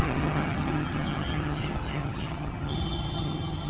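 Steady low rumble of road traffic, with scooters and motorbikes passing. A thin, high, steady tone joins it about three seconds in.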